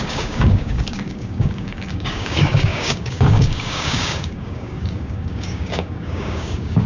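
Scattered thumps and knocks with some rustling, as of equipment being handled and shifted about. The loudest thump comes about three and a half seconds in.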